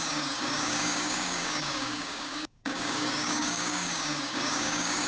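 Electric drill clamped in a bench vise running steadily, spinning a fly-rod blank with a cork grip as a makeshift lathe, with a faint high whine that rises and falls. The sound cuts out for a moment about halfway through, then resumes.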